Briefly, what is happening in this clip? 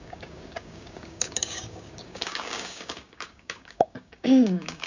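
Close-up chewing and biting of a taiyaki, a fish-shaped pastry with a crisp shell and custard filling, with many small crunches and clicks.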